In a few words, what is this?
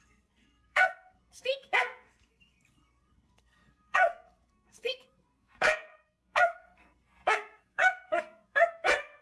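dog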